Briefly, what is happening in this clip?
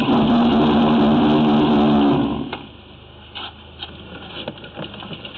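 High-pressure drain jetter firing water into a sewer main to cut out tree roots.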